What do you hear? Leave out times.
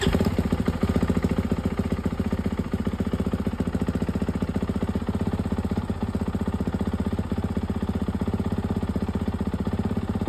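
2023 Kawasaki KX450X's single-cylinder four-stroke engine fires up and settles into a steady idle.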